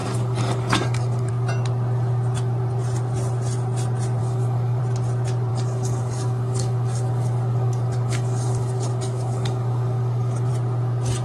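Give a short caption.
Steady low hum.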